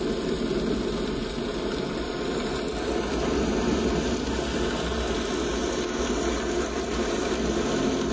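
JBL Bar 2.1 (2020 Edition) soundbar with its wireless subwoofer playing loud demo audio: a dense, steady, rumbling noise with no clear tune or voice.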